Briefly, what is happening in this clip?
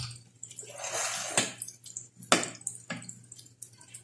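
Cabbage-and-egg fritters sizzling in oil in a nonstick grill pan, with a metal spatula scraping and knocking against the pan as they are turned and lifted out.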